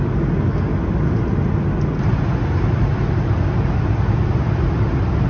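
Steady low rumble of cabin noise inside an Airbus A220-300 in flight: airflow over the fuselage and its Pratt & Whitney PW1500G geared turbofan engines.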